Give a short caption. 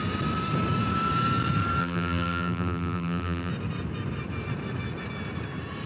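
Energica electric motorcycle under way.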